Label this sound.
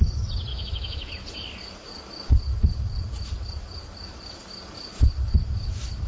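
heartbeat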